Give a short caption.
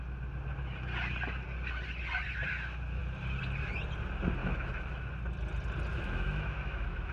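A Toyota Hilux 4WD pickup's engine runs with a steady low drone while the truck is driven off-road.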